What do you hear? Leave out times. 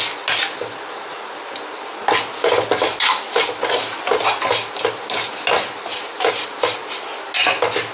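A wooden spatula scraping and knocking against a nonstick frying pan as an egg and coconut mixture is stirred, in irregular runs of clicks and scrapes.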